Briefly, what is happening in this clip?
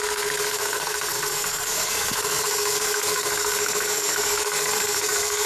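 A 1999 Toyota Corolla's 1ZZ-FE four-cylinder engine running steadily with a knocking from the accessory belt area. The owner traces the knock to the power steering pump pulley, which is tight, and wonders whether the pump bearings or the belt tensioner is to blame.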